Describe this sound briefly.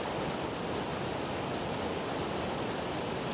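Steady, loud rush of flowing river water.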